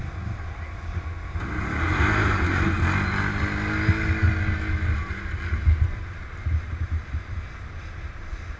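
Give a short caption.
Quad bike (ATV) engine idling steadily.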